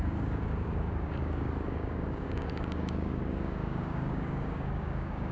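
Steady low hum of a running engine, with a short run of quick ticks about two and a half seconds in.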